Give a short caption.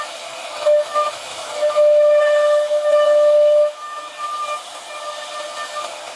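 CNC router spindle whining at high speed as its bit cuts grooves into a wooden door panel, with a hiss of cutting underneath.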